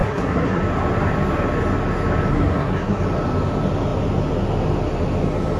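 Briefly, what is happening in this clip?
Steady machinery hum and rushing noise in a train maintenance shed, with a thin constant whine over it and no change throughout.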